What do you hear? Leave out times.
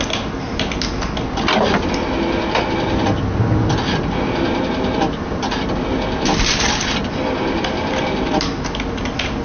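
Typing on a laptop keyboard: key clicks in irregular runs over a faint steady hum.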